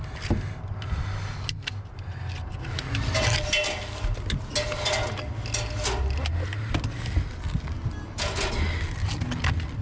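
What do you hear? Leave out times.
Scattered clicks, knocks and scuffs of someone moving about on an asphalt-shingle roof while handling vinyl siding pieces, over a steady low rumble.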